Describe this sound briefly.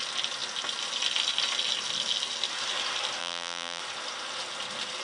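Dove breasts searing in hot oil in a small frying pan with chopped garlic and red pepper.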